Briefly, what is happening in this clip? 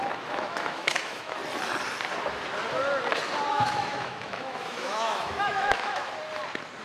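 Ice hockey in play in an arena: a steady hiss of skates on the ice, a few sharp clacks of sticks and puck.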